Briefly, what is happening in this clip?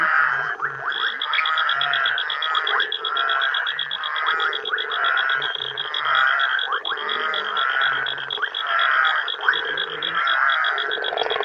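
Night chorus of frogs and toads.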